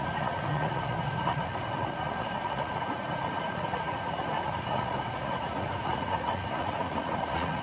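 Homemade waste-oil stove's nozzle burner running: a steady, loud rushing noise of the burning flame, with a thin steady whine on top.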